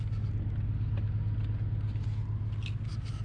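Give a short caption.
A steady low rumble runs throughout, with scattered small clicks and scrapes of a key being worked into a door lock.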